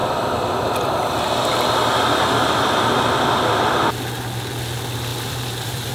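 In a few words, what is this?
kitchen faucet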